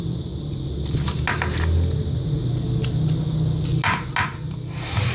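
A serving spoon scooping a thick creamy fruit-and-yogurt mixture out of a bowl, with scattered clicks and knocks of the spoon against the bowl, two sharper ones about three and a half seconds in, over a low steady hum.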